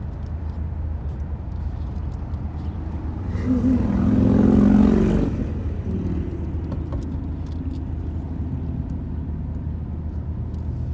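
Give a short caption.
Car engine idling, heard from inside the cabin as a steady low hum.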